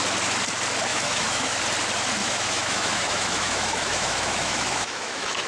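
Shallow stream running over a stony bed, a steady rush of water that cuts off suddenly about five seconds in.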